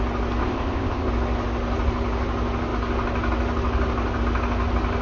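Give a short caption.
A steady low hum with one constant tone over a low rumble, unchanging throughout.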